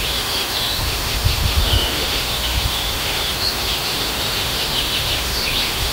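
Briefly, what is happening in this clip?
Songbirds singing without a break, a dense run of quick chirps, trills and short whistles.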